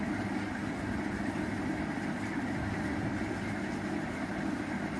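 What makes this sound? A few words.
mechanical hum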